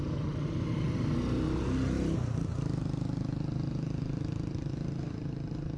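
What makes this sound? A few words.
motorcycle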